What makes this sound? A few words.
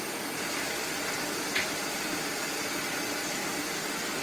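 hiss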